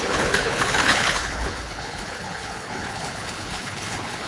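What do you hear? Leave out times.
Tomy Plarail battery toy trains, among them an E6 Komachi fitted with an Atomic Tuned2 motor, racing on plastic track: a steady whirring motor and wheel rattle.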